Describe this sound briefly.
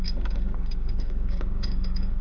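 Toyota car engine idling steadily close by.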